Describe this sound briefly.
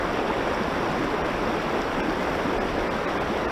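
River water rushing steadily, an even noise with no breaks or distinct splashes.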